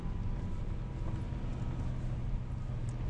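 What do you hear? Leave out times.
Ford Ranger Raptor pickup driving slowly along a rough forest track in low-range four-wheel drive, heard from inside the cabin: a steady low engine drone over tyre and road noise, with a few faint knocks.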